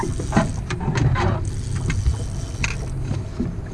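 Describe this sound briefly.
Steady low running of a small fishing boat's motor, with a few sharp knocks and clatters of gear on the deck, ending as the landing net is grabbed to land a hooked salmon.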